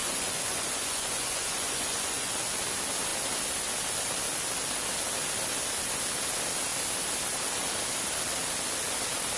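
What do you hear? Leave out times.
Turbomeca Astazou 3N2 gas turbine running steadily on a test bench: a loud, even rushing hiss with a steady high whine above it.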